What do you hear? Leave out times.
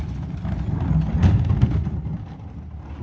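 A 2021 Mercedes Econic refuse truck with a Geesink Norba MF300 body running in the street as it pulls ahead, a steady low rumble. Plastic wheelie bins rattle and knock over it as they are wheeled along the tarmac, with several sharp knocks.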